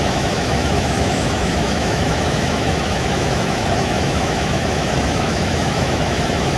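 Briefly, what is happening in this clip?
Steady, even rushing of flowing stream water, unchanging throughout.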